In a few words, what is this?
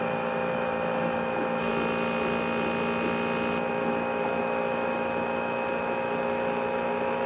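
laptop fan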